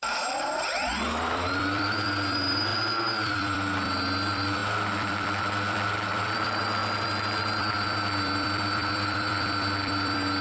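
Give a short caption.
Quadcopter's Emax brushless motors and propellers whining steadily in flight, close to the microphone as if from a camera on the frame.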